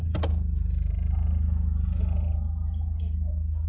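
A Volvo A-traktor's engine idling steadily with a rapid, even pulse, just after it has started. Two sharp clicks come about half a second in.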